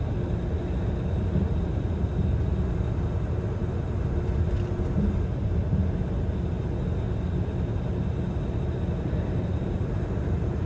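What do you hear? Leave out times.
Steady low rumble of engine and road noise heard inside a vehicle's cabin while it drives at highway speed.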